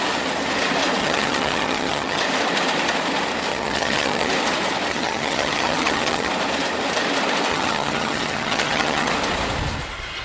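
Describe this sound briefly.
Carriages of a steam-hauled passenger train rattling past close by, wheels clicking over the rail joints.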